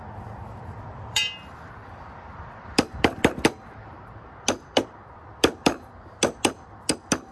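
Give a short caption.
Hand tools working on an upturned lawnmower.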